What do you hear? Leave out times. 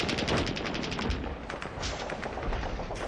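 Battlefield gunfire: machine-gun bursts and single shots cracking over one another throughout, with stretches of low rumble underneath.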